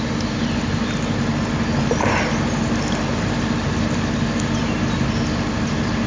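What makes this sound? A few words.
drone, birds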